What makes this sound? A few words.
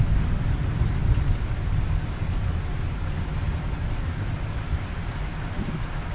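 thunder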